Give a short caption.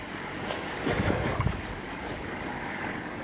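Handling noise from a camera close to a fishing rod and spinning reel while a hooked fish is played.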